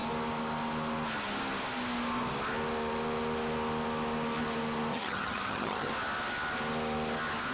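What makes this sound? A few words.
wood chipper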